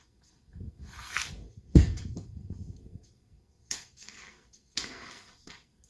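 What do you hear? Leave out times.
Hockey stick and puck on a plastic shooting pad.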